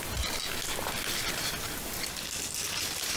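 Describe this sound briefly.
Dried leaves being picked and torn off a small potted plant: a run of light crackling and rustling snaps.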